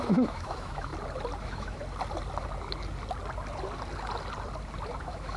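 A man's short, loud shout right at the start, then a steady background of wind and sea water lapping against the breakwater rocks.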